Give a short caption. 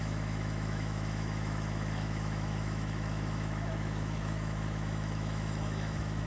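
Massey Ferguson GC1723E subcompact tractor's three-cylinder diesel engine running while its backhoe digs.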